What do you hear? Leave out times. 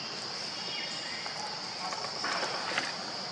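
Steady high-pitched insect chorus, with a few faint rustles and clicks.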